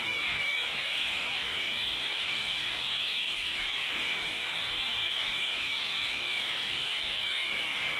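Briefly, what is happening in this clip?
Concrete saw cutting through a concrete slab: a steady, high-pitched whine whose pitch wavers slightly.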